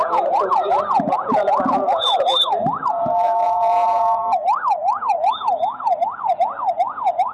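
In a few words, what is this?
ambulance siren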